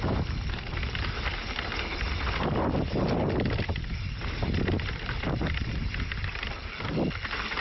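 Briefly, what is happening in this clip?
Mountain bike riding down a rough trail: tyres rolling over dirt, roots and rocks, with frequent knocks and rattles from the bike over bumps and wind buffeting the microphone.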